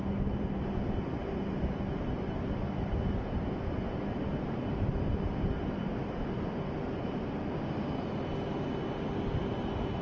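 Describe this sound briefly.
Steady hum of a stationary E7-series shinkansen train, its onboard air-conditioning and equipment blowers running at the platform.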